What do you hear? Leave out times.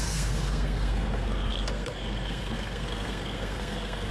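Safari vehicle's engine running at low speed, idling and creeping forward while stopped near animals on the road, with a couple of brief rises in engine level.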